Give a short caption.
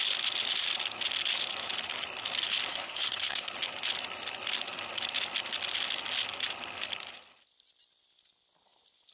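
Road vibration rattle and rushing road and wind noise picked up by a bike-mounted rear camera while riding on tarmac.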